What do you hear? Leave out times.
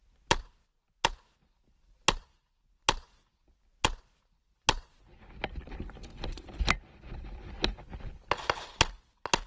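Handgun firing a long string of shots, dozens in all, singly and in quick pairs with short pauses, as the shooter engages targets through a practical-shooting stage. Rustling noise fills several stretches between the shots.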